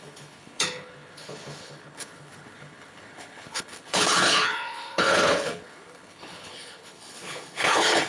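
Metal pots and lids being handled: a sharp knock about half a second in, then three loud clatters about three and a half, five and seven and a half seconds in, the first with a metallic ring.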